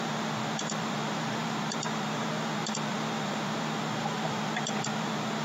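A computer mouse button clicking: about five short pairs of clicks roughly a second apart, over a faint steady hum.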